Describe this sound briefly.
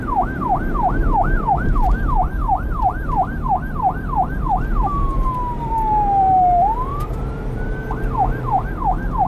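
Police car siren switching between a fast yelp, many quick up-and-down sweeps, and a slower wail that glides down and back up. The pattern runs yelp, wail, yelp, a longer wail, yelp again.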